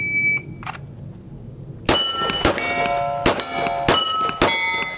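A shot timer gives its start beep, then about a second and a half later a 9mm Glock 17 fires five quick shots, each hit followed by a steel target plate ringing.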